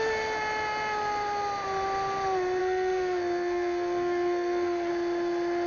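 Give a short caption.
Electric ducted fan of a foam RC F-16 model jet whining in flight, heard from its onboard cockpit camera.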